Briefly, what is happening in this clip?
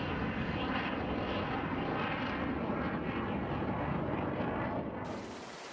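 Steady roar of a missile's rocket motor climbing away just after a vertical launch from a warship's forward launcher.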